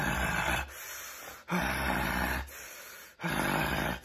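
A man imitating a dog with loud, breathy huffs right into the microphone: three long huffs about a second and a half apart.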